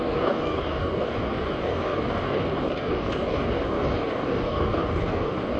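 Steady rushing of heavy rain in a severe thunderstorm, heard from behind a window, with a faint hum that comes up near the end.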